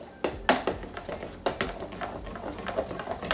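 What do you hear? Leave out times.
A spoon stirring juice in a clear juice jug, clicking and knocking against the jug's sides in irregular taps.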